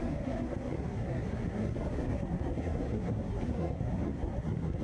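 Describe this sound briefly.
Steady wind rush buffeting a motorcycle-mounted camera's microphone at highway speed, with the motorcycle's engine running underneath as a faint steady drone.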